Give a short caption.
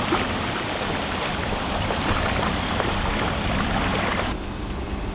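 Kayak paddle strokes splashing and water rushing around a kayak moving down a river.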